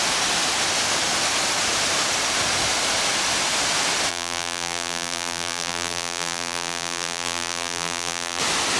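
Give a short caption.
Steady, unbroken rush of Nishi-Shiiya Falls, an 86 m waterfall, pouring into its plunge pool and throwing up spray.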